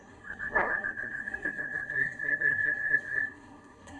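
A person whistling a long run of short, quick notes on one steady pitch, about five or six a second, with a brief upward flick about halfway. It is a whistle to call a dog over.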